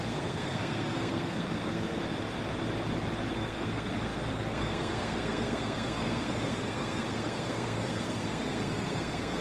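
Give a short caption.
Steady running noise of a Tokyo Metro Marunouchi Line train heard from inside the car: an even, dense rumble with a faint steady high whine.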